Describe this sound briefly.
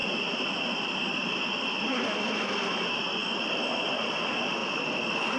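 Steady chorus of crickets trilling without a break, over a soft even hiss.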